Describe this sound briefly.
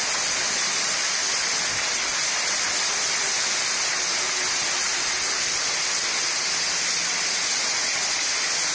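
Heavy rain and hail coming down hard, a loud, dense, steady hiss.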